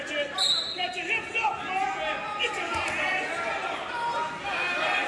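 Several people talking and calling out in a large gymnasium, the voices overlapping and echoing. There is a low thud about three seconds in.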